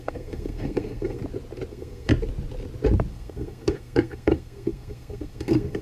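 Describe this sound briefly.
Small machine screws being fastened with a hand screwdriver to mount brackets on a plastic sensor box: irregular small clicks, taps and knocks of metal hardware on the hollow plastic box.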